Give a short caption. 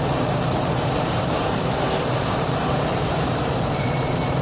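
Wood crusher running steadily as it grinds veneer scraps into sawdust: a continuous loud machine noise with a steady low hum.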